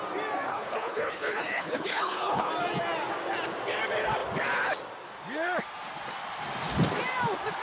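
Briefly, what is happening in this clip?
Baseball-stadium crowd noise and shouting voices played backwards, so that no words can be made out. A couple of sharp knocks stand out.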